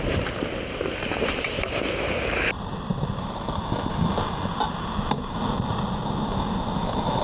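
Ice hockey skates scraping and gliding on the ice, heard close up from a helmet-mounted camera, with a few sharp clicks of stick on puck.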